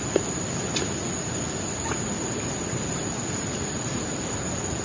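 Steady high-pitched insect chorus over a constant background hiss, with a few faint ticks in the first couple of seconds.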